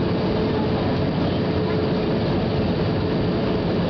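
Steady cabin noise inside an Airbus A320 in flight: the engines and rushing air heard from the passenger cabin, with a steady hum running through it.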